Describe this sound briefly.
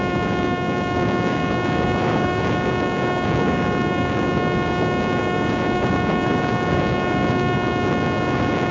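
Steady drone of a propeller motor in flight, holding one pitch throughout, over a rush of air.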